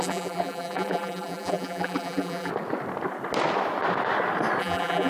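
Consumer fireworks and firecrackers going off non-stop: a rapid scatter of pops and cracks of varying loudness, with one much louder bang a little past halfway.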